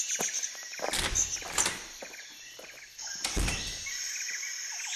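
Small birds chirping repeatedly, with heavy low thumps about a second in and again, loudest, about three and a half seconds in.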